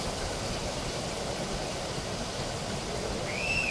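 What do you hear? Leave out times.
Heavy rain pouring down, a steady even hiss.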